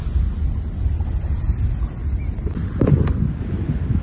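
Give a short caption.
Insects chirring in a steady, high, continuous buzz over a low outdoor rumble.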